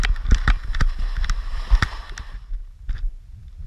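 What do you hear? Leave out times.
Skis scraping and chattering over hard snow at speed, with many sharp scrapes and knocks and a heavy rumble of wind on the camera microphone.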